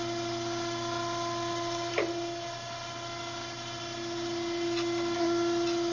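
Okamoto surface grinder running with a steady hum from the spindle and wheel as the table traverses, with a single click about one and a half seconds in. Near the end the wheel touches the high spot of the steel prism dry, throwing sparks.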